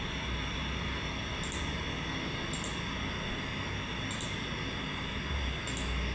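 A computer running hard under rendering load: a steady whirring hum with several faint high steady tones, the low hum swelling about five and a half seconds in. Four short clicks come through it.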